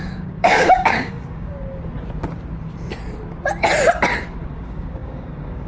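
A boy coughing in two short bouts about three seconds apart, each with a few quick coughs.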